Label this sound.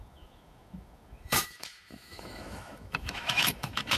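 air rifle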